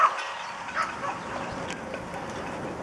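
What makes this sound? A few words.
dog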